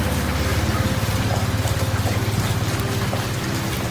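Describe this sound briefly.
Steady rain falling on a street and its roofs.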